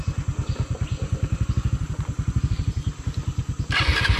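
Honda Verza 150's single-cylinder engine idling with an even, quick beat, then about four seconds in it revs up and gets louder as the bike pulls away.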